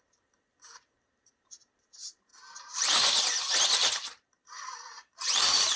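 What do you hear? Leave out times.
Axial AX24 micro crawler's Micro Komodo brushless motor and gears whining in short throttle bursts, rising and falling in pitch.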